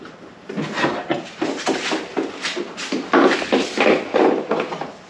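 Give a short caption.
Hands working plastic parts and a wiring harness in a car's engine bay: irregular rustling, clicks and scuffs.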